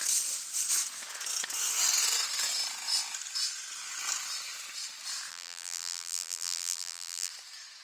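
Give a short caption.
Off-road motorcycle engines revving hard as riders pass close by.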